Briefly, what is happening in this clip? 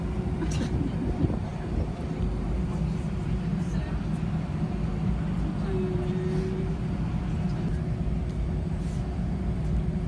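Airliner cabin noise.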